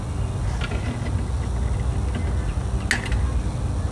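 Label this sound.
battery terminal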